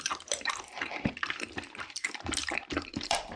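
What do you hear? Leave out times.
Close-miked drinking of tapioca bubble tea through a straw. Scattered wet mouth clicks and gulps come first.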